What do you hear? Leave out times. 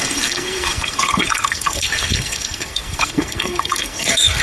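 Water trickling and dripping, with a few sharp taps.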